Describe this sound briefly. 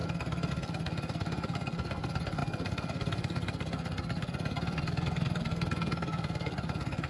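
A 1962 Commodore 7.5 hp outboard with a West Bend two-stroke powerhead runs steadily under way, pushing the boat.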